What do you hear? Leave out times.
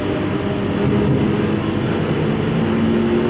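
SNCF Z 20500 (Z2N) double-deck electric multiple unit standing at the platform with its on-board auxiliary equipment running: a steady hum with several slowly drifting tones.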